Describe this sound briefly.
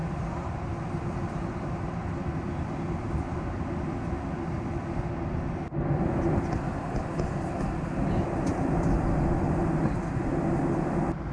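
Steady cabin noise of a Boeing 737-800 at altitude, heard inside the cabin at a window seat: the rush of airflow and the CFM56 turbofan engines, with a low steady hum underneath.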